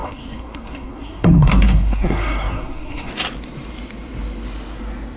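A sudden thump about one and a half seconds in, dying away over about a second, followed by a few fainter clicks and rustles.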